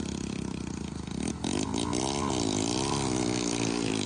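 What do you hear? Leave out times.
Two modified Hero Splendor and HF Deluxe single-cylinder motorcycles revving hard under load while pulling against each other in a tug-of-war. Their engine notes rise and fall over and over as the throttles are worked.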